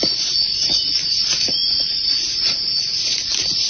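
A steady high chirring of crickets at night, with scattered faint clicks and ticks.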